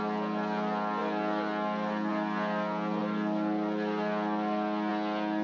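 Cruise ship's horn sounding one long, steady blast at a single low pitch.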